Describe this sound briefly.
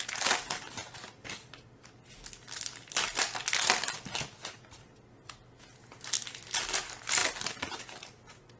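Silver foil wrappers of Topps Finest baseball card packs being torn open and crinkled by hand, one pack after another.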